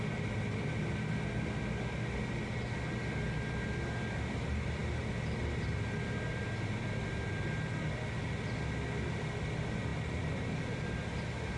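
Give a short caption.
Steady mechanical hum of a large indoor arena building, with a constant high whine over a low drone and no change throughout.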